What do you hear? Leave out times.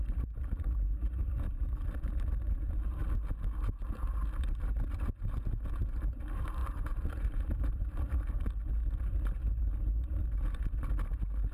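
Mountain bike descending rough dirt singletrack, its rattling and jolting picked up by a handlebar-mounted camera together with wind buffeting the microphone: a loud, constant rumble dotted with small knocks.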